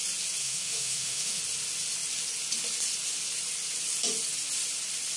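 Bacon strips sizzling steadily in a nonstick frying pan, frying in their own rendered fat with no oil added. A single sharp click of the metal tongs against the pan about four seconds in.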